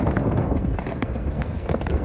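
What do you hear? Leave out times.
Fireworks going off.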